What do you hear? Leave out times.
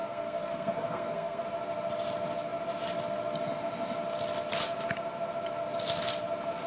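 Bible pages being leafed through at a lectern: a few short rustles of paper over a faint steady tone.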